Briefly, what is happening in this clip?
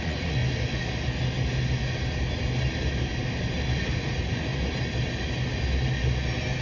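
Empty covered hopper cars of a potash freight train rolling past at steady speed, steel wheels running on the rails.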